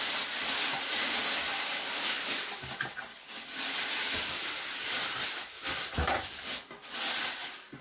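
Rustling and handling noise with scattered small clicks, and one heavier thump about five and a half seconds in.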